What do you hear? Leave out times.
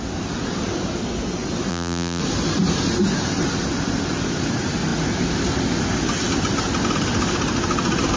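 Industrial crate washing machine running with its chain conveyor moving.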